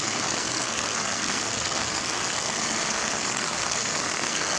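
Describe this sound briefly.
Boeing 777 jet engines running at taxi power as the airliner taxis past, a steady rushing hiss mixed with heavy rain.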